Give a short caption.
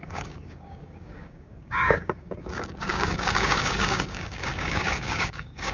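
Plastic bag wrapping crinkling and rustling in irregular bursts as it is pulled off a toy tractor by hand, with cardboard box handling.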